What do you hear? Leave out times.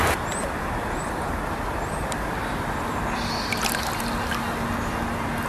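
Shallow canal water sloshing and splashing as a pike is released from a landing net.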